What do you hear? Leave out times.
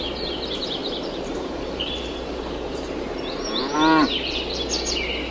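Farmyard ambience.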